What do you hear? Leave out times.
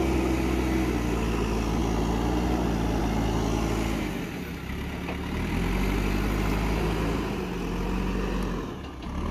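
JCB backhoe loader's diesel engine running hard, its pitch rising and falling as the front loader bucket pushes into roots and brush.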